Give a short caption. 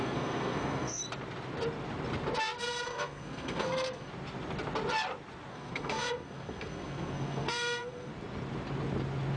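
An old truck's engine drones steadily in the cab while driving.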